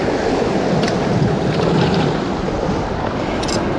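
Ocean surf washing against sea rocks, with wind buffeting the microphone. Two brief clicks, about a second in and near the end.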